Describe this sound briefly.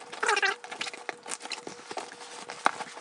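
Heavy duct tape and packing tape being torn and peeled off a cardboard box by hand.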